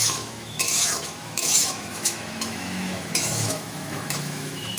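A spatula stirring and scraping around a metal kadai, in short strokes just under a second apart, over the steady sizzle of garlic, bay leaf and green chillies frying in hot oil.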